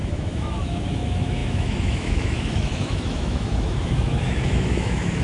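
Road traffic: a steady low rumble with tyre noise that swells as a vehicle passes, then eases toward the end.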